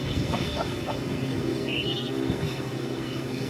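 Outdoor ambience: a steady low hum, with a short bird chirp about one and a half seconds in.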